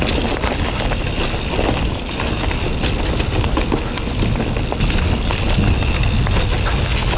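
Orbea Oiz mountain bike rolling along a dirt singletrack, heard as a steady rumble of wind on the microphone with many small rattles and clicks from the tyres and bike over the rough trail.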